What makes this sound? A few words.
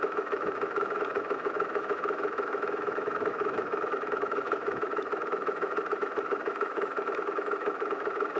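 motorcycle engine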